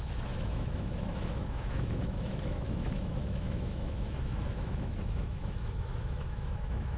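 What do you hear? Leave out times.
Wind buffeting the microphone of a camera riding along on a road bicycle: a steady low rumble.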